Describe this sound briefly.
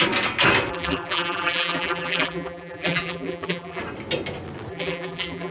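Steel rebar stirrups, bent from 3/8-inch bar, clinking and scraping against the vertical reinforcing bars of a column cage as they are handled and slid into place.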